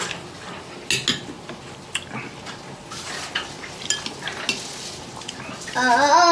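A metal spoon clinking and scraping against a ceramic bowl as fruit salad is scooped up, in scattered sharp clicks; the loudest comes about a second in. Near the end a person's voice comes in.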